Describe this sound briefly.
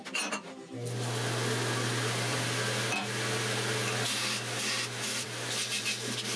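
Belt grinder running with a steady motor hum while steel is ground against the moving belt.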